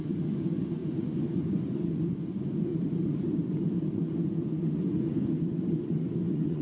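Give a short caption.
Jet airliner cabin noise on approach to landing: the steady rumble of the engines and airflow, with a low steady hum.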